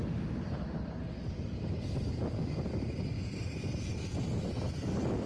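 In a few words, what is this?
freight train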